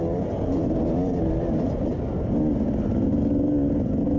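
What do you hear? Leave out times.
Yamaha YZ250 two-stroke dirt bike engine heard from on the bike, revving up and down over and over as the throttle is worked across rough ground.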